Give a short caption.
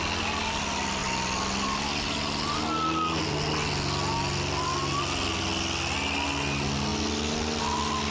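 Tractor diesel engines labouring at full load as they pull against each other in a tug-of-war, the engine note wavering up and down as they strain. Crowd voices shout over it.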